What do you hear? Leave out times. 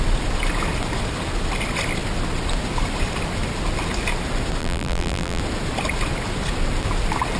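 Kayak paddle strokes in calm water.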